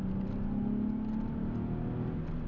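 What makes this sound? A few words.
car engine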